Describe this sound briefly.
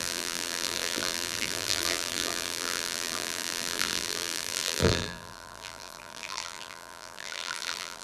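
Kitchen tap running into a stainless steel sink during hand dishwashing.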